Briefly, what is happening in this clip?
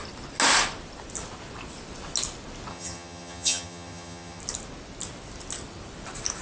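Close-miked chewing with wet mouth clicks and squishes.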